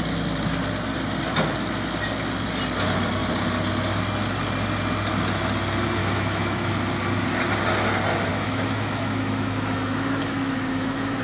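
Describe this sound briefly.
Diesel engine of a loaded Volvo logging truck running under load as it pulls away.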